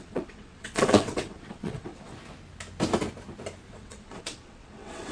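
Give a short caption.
Cardboard box being opened by hand.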